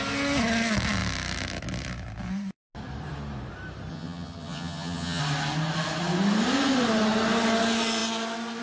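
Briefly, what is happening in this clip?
World Rally cars, a Toyota GR Yaris Rally1 among them, passing at speed one after another: their turbocharged engines rev hard, the pitch climbing and dropping with throttle and gear changes, over a hissing rush.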